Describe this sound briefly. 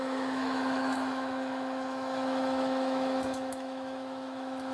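Hot air popcorn maker's fan running with a steady hum and rush of air while corn kernels pop.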